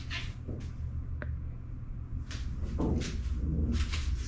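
Several soft knocks and rustles, about one a second, over a steady low hum.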